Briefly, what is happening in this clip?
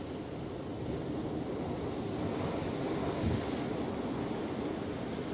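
Sea surf breaking and washing over rocks.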